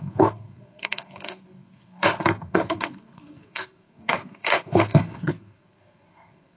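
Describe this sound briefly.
Close handling noise: a run of irregular knocks, clicks and rubs.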